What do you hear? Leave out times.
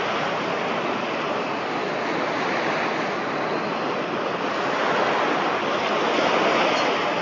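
Harbour water washing and lapping.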